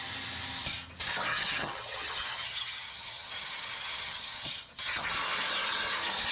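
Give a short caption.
Plasma cutting torch on a Langmuir Crossfire CNC table cutting metal.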